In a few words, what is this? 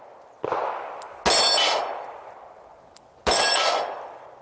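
revolver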